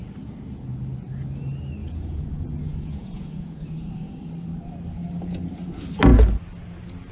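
Birds chirping faintly over a low outdoor rumble. About five and a half seconds in comes a single loud thump, and two more knocks follow near the end.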